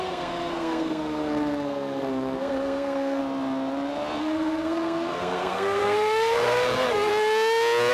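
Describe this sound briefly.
Yamaha R6 inline-four racing engine with an Akrapovic exhaust, heard onboard at race pace. Its pitch falls as the bike slows for a corner.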